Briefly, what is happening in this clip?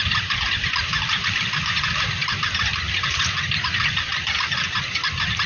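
A steady chorus of rapid ticking and chirring animal calls, with a faint low rumble beneath.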